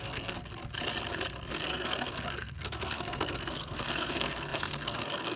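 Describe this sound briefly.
A plastic toy dump truck's drive gears whir rapidly and steadily as it is pushed along by hand, with a few brief breaks.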